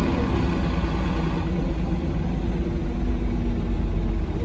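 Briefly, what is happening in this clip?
Mercedes-Benz O405 city bus on the move, heard from inside: a steady engine drone with road noise.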